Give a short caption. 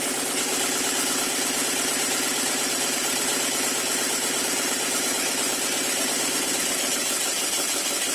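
Circa-1896 model steam engine running fast on compressed air.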